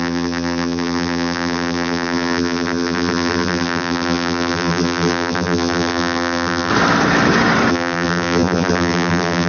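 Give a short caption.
A Chevrolet Silverado pickup towing a jon boat on a trailer drives past.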